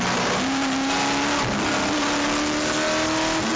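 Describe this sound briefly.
V8 engine of an SCCA American Sedan-class Camaro race car running hard at racing speed, heard onboard and very loud. Its pitch climbs under acceleration and breaks sharply several times at gear changes, over constant wind and road noise.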